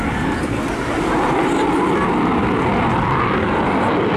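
Jet noise from an RAF Typhoon FGR4 fighter's twin Eurojet EJ200 turbofans, a loud, steady rush as the jet flies its display.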